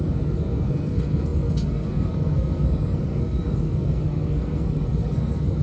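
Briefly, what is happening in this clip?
Steady low rumble in an Airbus A319's cabin while taxiing, the jet engines at low taxi power, with a steady hum running through it.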